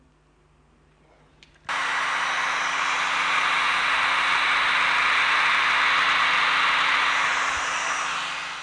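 Handheld hair dryer switched on about one and a half seconds in and blowing steadily for about seven seconds, heating the adhesive under the tablet's glass, then switched off and dying away near the end.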